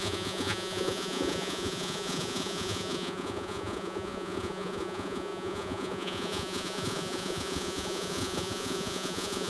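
Dual cotton micro coils firing in a Helios clone rebuildable dripping atomizer at about 0.25 ohm, giving a sizzling hiss of e-liquid vaporizing and air drawn through the deck. There are two draws: one at the start lasting about three seconds, and a second starting about five and a half seconds in and running on. A steady low room hum sits underneath.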